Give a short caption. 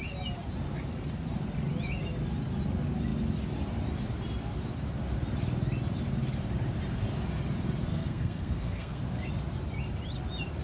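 Caged small songbirds chirping sporadically.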